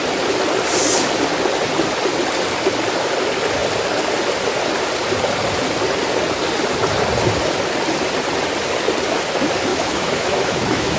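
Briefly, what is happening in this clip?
Shallow creek flowing over rocks: a steady, faint rush of water.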